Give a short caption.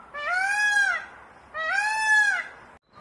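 A run of bird calls. First comes a bulbul's short call, repeated.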